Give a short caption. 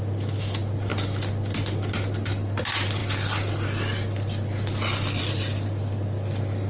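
A kitchen knife and fingers clicking, tapping and scraping on a plastic cutting board while a whitefish is slit open and gutted.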